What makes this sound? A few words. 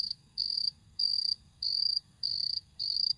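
cricket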